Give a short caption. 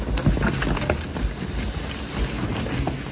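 A team of Belgian draft horses moving in harness: a steady run of irregular hoof falls and knocks.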